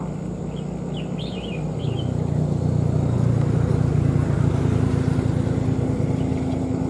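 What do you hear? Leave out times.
Red-whiskered bulbuls giving short chirping calls in scattered bursts.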